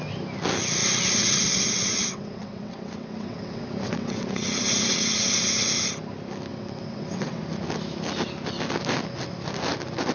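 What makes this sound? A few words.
animal call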